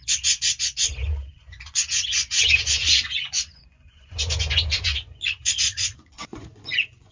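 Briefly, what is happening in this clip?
Budgerigar calling in a nest box.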